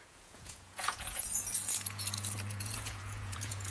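Keys jangling with a few clicks as the key ring is handled, over a steady low hum that comes up about one and a half seconds in.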